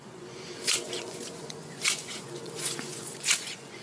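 Large garden scissors snipping through shrub stems: four sharp snips, roughly a second apart.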